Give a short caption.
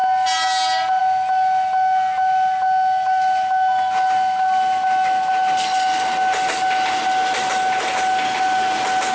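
A level-crossing warning siren holds one steady high tone while a JR 203 series electric commuter train passes, its wheels clattering over the rail joints.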